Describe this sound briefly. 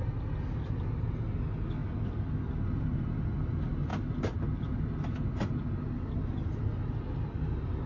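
Steady cabin noise inside an Airbus A380 in cruise flight: a low rumble of airflow and engines.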